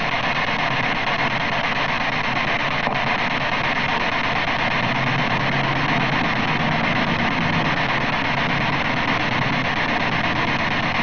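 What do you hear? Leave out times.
Spirit box sweeping through radio stations: loud, continuous radio static with brief chopped fragments of broadcast voices.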